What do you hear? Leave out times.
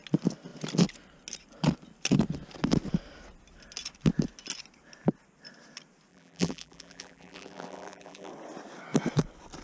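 Ice climbing gear: a run of irregular sharp knocks and clinks of metal on ice, with carabiners and other hardware jangling.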